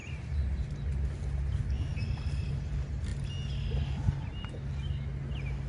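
Small birds chirping now and then over a steady low hum.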